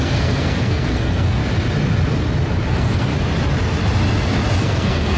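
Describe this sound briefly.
Double-stack container freight train rolling past, steel wheels clattering on the rails.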